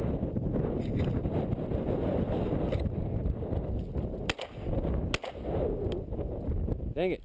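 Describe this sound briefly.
Wind buffeting and dry grass rustling on a head-mounted camera as the hunter walks in on the dog's point.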